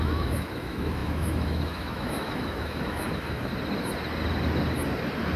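Small sea waves washing on a sandy shore, a steady wash of noise that swells and eases, with a continuous insect trill over it and a low rumble underneath.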